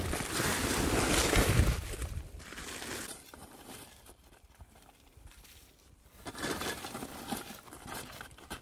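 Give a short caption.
Digging out a buried Dutch oven: foil being pulled back and a shovel scraping and digging through dry clay dirt and ashes.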